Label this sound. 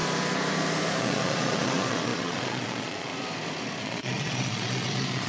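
sawmill engine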